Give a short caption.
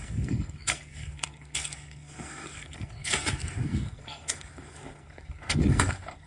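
A pick-mattock chopping into dry, sandy soil.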